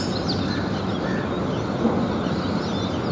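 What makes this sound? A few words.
birds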